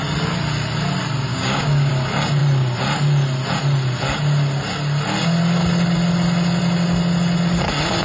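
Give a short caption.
Modified turbo-diesel off-road drag pickups revving hard while staged for a launch. The engines rise and fall in quick pulls.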